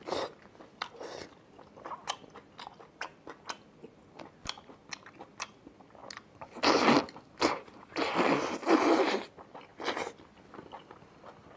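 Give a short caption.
Close-miked eating of spicy octopus.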